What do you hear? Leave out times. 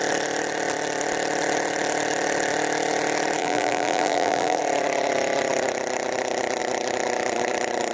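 Enjomor 36cc four-cylinder four-stroke model engine running steadily, freshly rebuilt with new connecting rod bushings.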